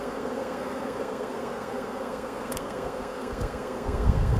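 Honeybees buzzing around an open, disturbed hive: a steady, even hum from many bees. A brief low rumble comes in near the end.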